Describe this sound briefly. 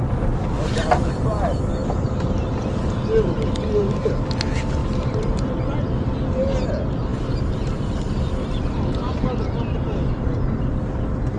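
Steady wind rumble on the microphone over open water, with faint distant voices and a faint steady hum underneath.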